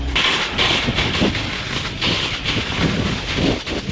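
Snowscoot's boards scraping and chattering over the snow while riding downhill, with irregular rattles and wind buffeting the camera microphone.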